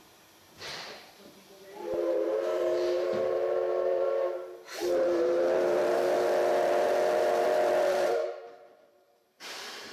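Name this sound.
steam locomotive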